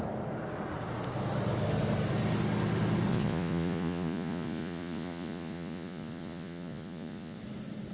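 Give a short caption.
An engine passing by.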